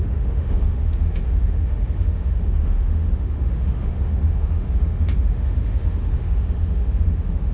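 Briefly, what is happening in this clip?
Twin MerCruiser 7.4-litre V8 inboard engines idling with a steady low rumble, with a few faint clicks over it.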